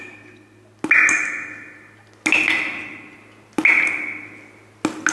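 Water drops falling one after another, each a quick double click followed by a ringing plink that fades away. Five drops come at a fairly even pace, about one every second and a quarter, with a slightly different pitch on each.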